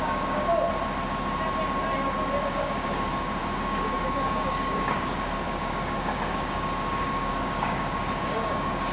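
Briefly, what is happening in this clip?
Steady loud machinery hum with a constant whine.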